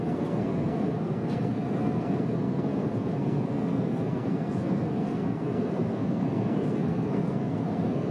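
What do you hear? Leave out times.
Steady jet airliner cabin noise inside a Boeing 777-200ER: a deep rumble of engine and airflow.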